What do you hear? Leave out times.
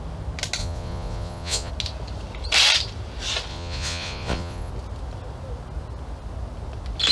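Tools being handled on a workbench: scattered knocks, clicks and rustles.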